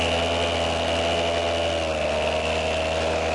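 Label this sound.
vehicle engine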